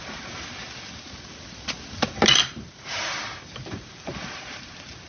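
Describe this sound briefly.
Potato and vegetable pancakes sizzling on a hot griddle while a spatula scrapes under them and lifts them off, with sharp clacks of the spatula against the griddle and plate.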